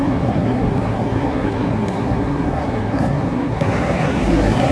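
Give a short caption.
City traffic noise.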